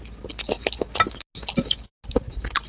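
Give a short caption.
Close-up mouth sounds of someone biting and chewing hard, crunchy clay coated in wet grey clay paste, with many irregular crisp crunches.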